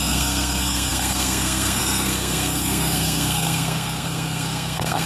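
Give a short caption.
GWR small prairie tank locomotive No. 5541 standing at the platform with a steady hiss of escaping steam.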